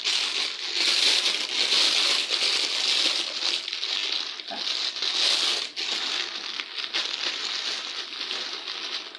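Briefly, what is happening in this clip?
Thin clear plastic bag crinkling and rustling as it is pulled open and handled.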